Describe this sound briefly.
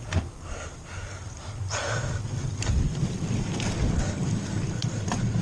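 Wind buffeting a handlebar-mounted action camera and the rumble of a bicycle being ridden fast over a rough trail, with a few sharp knocks and rattles from bumps.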